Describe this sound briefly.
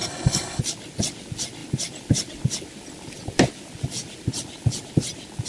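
Sharpening stone on a Hapstone R2 guided knife sharpener, stroked along the clamped blade in sped-up footage.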